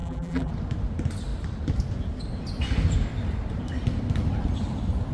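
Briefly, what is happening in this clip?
Outdoor street ambience.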